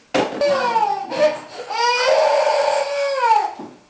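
A baby crying loudly in two wails, the second one long and held before falling away near the end.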